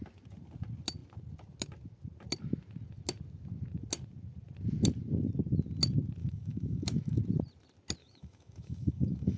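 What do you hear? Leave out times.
Hand digging tool (mattock) chopping into stony soil.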